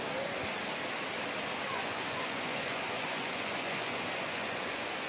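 Large two-stream waterfall, about 30 m high, pouring onto rocks: a steady rush of falling water.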